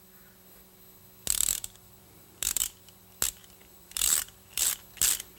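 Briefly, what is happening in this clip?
Small hand ratchet clicking in about a dozen short, irregular strokes as it drives a thread-sealed plug into the rear vacuum port of an Edelbrock carburetor.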